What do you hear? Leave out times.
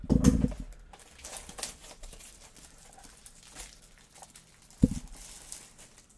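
Trading cards and a cardboard card box being handled on a tabletop.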